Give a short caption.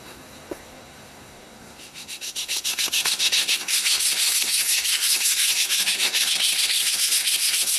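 Sandpaper on a hand sanding block rubbed back and forth in quick, even strokes over cured body filler on a car roof, knocking the filler down before primer.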